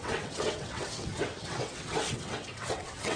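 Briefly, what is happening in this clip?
Piglets rooting in straw bedding: faint, irregular rustling with a few soft grunts.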